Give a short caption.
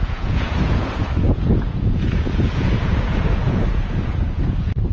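Wind buffeting the microphone over small waves breaking and washing up a sandy beach, a steady rushing noise with heavy low rumble.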